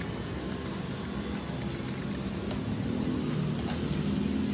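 A motor vehicle's engine running close by on the street, a steady low rumble that swells about three and a half seconds in.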